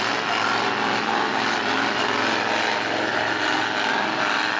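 Farm tractor's diesel engine running loud and steady at full power under heavy load, dragging a weight-transfer pulling sled.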